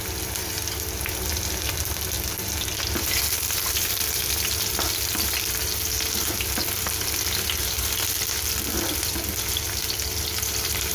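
Sliced onions sizzling and crackling in hot cooking oil in a pan while being stirred with a spatula. The sizzle grows louder about three and a half seconds in.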